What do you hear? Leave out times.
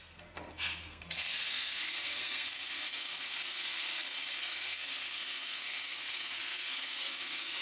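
DeWalt cordless drill running at speed, drilling out the pre-drilled rivet holes in a metal bulkhead brace plate.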